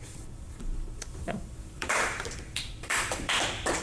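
A small group of people applauding, starting about halfway through, with individual claps standing out.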